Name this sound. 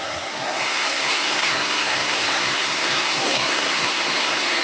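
hair dryer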